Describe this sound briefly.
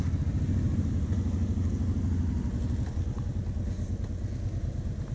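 Kawasaki KVF 750 Brute Force quad's V-twin engine running under load and revving up again and again as it is ridden through mud holes, with a few rattles from the machine.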